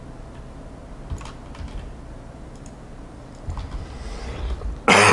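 A few quiet computer keyboard and mouse clicks while a list is selected and copied into a spreadsheet. About five seconds in, a man makes a short, loud throat noise with a falling pitch.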